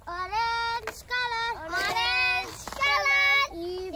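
A child singing a short phrase of four held notes, each lasting under a second, with brief breaks between them.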